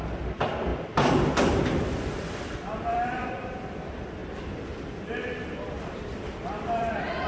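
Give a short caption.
Indoor swimming pool during a race: swimmers splashing.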